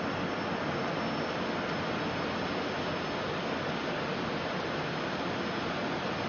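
Steady rush of airflow and engine noise on the Airbus A380's flight deck during final approach with the landing gear down, with a faint steady high whine.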